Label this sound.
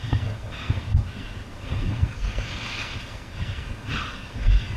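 breathing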